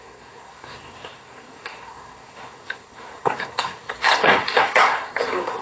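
Sharp clicks and knocks as small parts are handled on the metal control box of an electric screwdriver. They come after about three and a half seconds of near quiet, with the loudest about four and a half seconds in.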